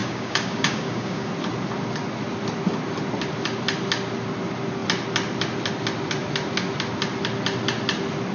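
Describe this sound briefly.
Knife cutting a raw potato on a wooden cutting board: two runs of quick, sharp knocks as the blade goes through and meets the board. A steady hum of room ventilation runs underneath.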